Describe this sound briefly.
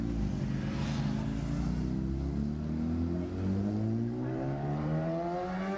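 Motorcycle engine accelerating hard.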